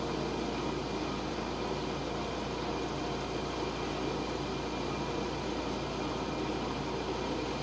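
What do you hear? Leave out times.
Tow-behind wood chipper running steadily at working speed.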